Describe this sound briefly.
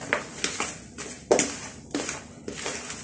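A bare hand mixing dry ingredients (flour with baking powder) in a large plastic bowl: irregular scratchy rubbing and scraping strokes, with short pauses between them.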